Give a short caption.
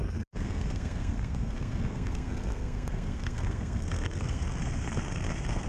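Motorcycle ridden in heavy rain: steady wind noise on the microphone over engine and wet-tyre noise.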